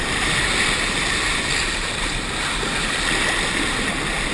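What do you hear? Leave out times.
Sea water sloshing and splashing around a sea kayak as it is paddled close along rocks in a choppy swell.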